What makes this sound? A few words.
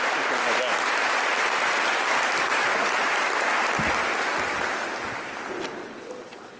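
applause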